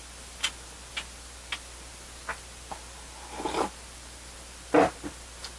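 Close-up mouth sounds of eating and drinking: faint sharp clicks of chewing about every half second, then a sip from a glass of soda and one loud swallow-like mouth sound about five seconds in.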